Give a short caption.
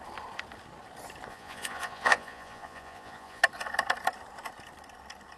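Trek 4900 mountain bike rolling over a gravel and dirt road: steady tyre and rolling noise.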